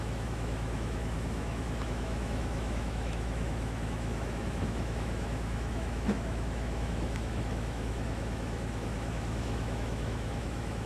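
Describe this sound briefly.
Fishing boat's engine running steadily at a constant speed, a low droning hum.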